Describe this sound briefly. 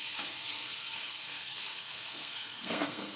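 Chopped tomatoes and masala sizzling in oil in a metal kadhai, stirred with a metal spoon that scrapes and knocks against the pan now and then.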